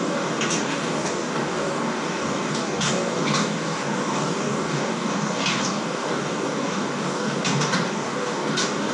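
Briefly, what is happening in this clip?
Hand tools (screwdriver and pliers) clinking and scraping against the metal stem of a Delta shower valve: scattered single clicks.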